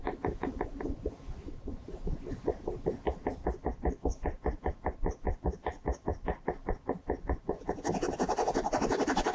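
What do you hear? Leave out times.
Ballpoint pen scratching across paper in rapid, repeated hatching strokes.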